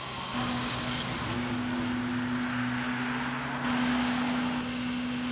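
Fire engine engines and pumps running steadily: a constant low hum under a dense hiss. The background changes abruptly twice.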